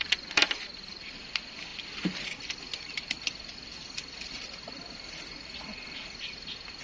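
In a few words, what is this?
wooden sticks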